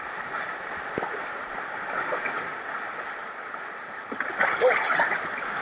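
Shallow river rapids rushing steadily around a kayak, with a louder burst of splashing about four and a half seconds in as a person settles into the kayak in the current.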